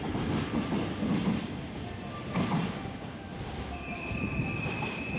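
The wagons of a container freight train running through the station: a low, pulsing wheel rumble with a couple of sharp knocks, easing off as the last wagons pass. A steady high-pitched squeal starts about four seconds in.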